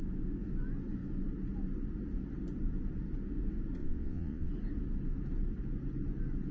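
Steady low rumble inside a jet airliner's cabin as it taxis, the engines running at taxi power.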